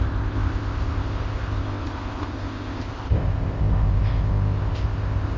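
Low, steady machine drone, like an engine or motor running, that steps up louder with a click about halfway through.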